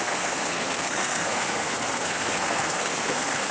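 Small forest creek running over rocks: a steady rush of water.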